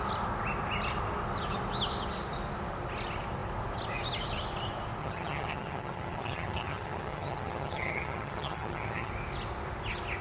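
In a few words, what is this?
birds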